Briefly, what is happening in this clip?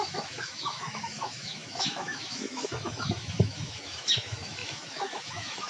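A hen clucking off and on in short calls.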